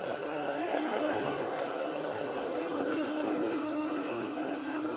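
Ignited custom lightsaber's sound board playing its idle hum through the saber's speaker: a steady drone of several stacked tones.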